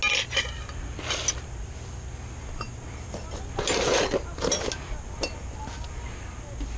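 Metal hand tools and small parts clinking and rattling: a sharp clink about half a second in, a longer rattle around the middle, and a few lighter clicks, over a steady low hum.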